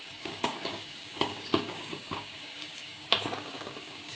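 Potatoes frying in hot oil in a pan: a steady faint sizzle broken by irregular crackles and pops, the loudest about three seconds in.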